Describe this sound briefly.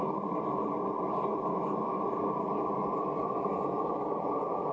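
Long-handled gas torch burning steadily with a constant rushing noise as its flame is played over the rim of a freshly thrown clay pot, drying and stiffening the clay so it won't collapse under the weight of the next section.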